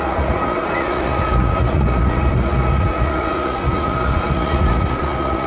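Boeing 737 jet engines with a steady multi-tone whine as the airliner moves past. Irregular low rumbling of wind buffeting the microphone gusts through most of it.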